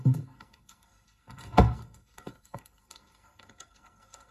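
Kitchen handling sounds at an air fryer basket: one sharp knock a little under two seconds in, followed by a few lighter taps and clicks.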